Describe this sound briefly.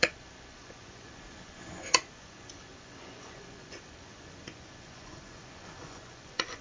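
Metal table knife and fork clinking against a ceramic plate while cutting into a soft frosted cake.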